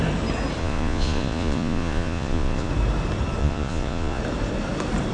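Steady low rumble of a large airport terminal concourse, with faint distant voices and a few brief light clicks.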